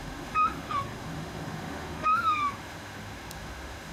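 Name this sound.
herring gull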